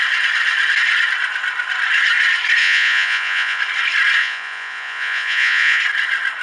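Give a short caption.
Scraping and rattling from an HO-scale model freight train pulled by a Korea Brass U25C as it slows to a stop.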